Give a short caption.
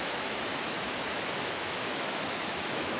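Snowmelt- and rain-swollen mountain brook rushing in full spate, a steady, even roar of fast water.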